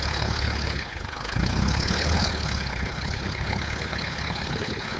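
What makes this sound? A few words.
forklift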